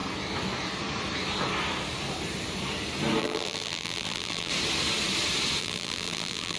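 Oxy-fuel cutting torch hissing steadily as its jet cuts through a steel plate, growing louder about three and a half seconds in.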